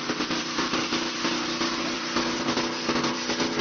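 Two diesel Ford F-350 pickups, a Cummins-swapped 2001 and a 2006 Power Stroke, pulling against each other at full throttle in a truck tug of war: the engines run hard at a steady high pitch while the spinning rear tires smoke, with a dense, rapid crackling of pops throughout.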